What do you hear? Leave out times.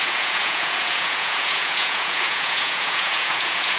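Gentle rainfall: a steady, even hiss of rain with scattered single drops ticking now and then.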